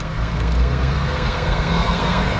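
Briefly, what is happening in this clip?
Street traffic: cars passing, a low rumble that swells and fades several times.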